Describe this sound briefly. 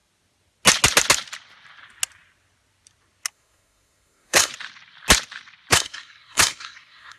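Suppressed 5.56 mm AR-type carbine with a Claymore 5.56 suppressor, fired in short strings.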